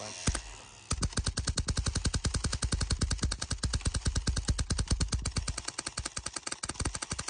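Homemade airsoft BB marker, built as a replica of a paintball marker, firing rapid-fire: one shot about half a second in, then a near-continuous run of sharp shots at roughly ten a second.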